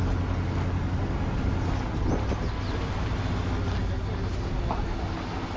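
Engine of an open-sided tour vehicle running steadily as it drives along, a constant low hum heard from on board.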